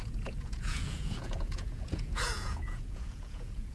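Wind rumbling steadily on the microphone over open, choppy water, with a few faint knocks.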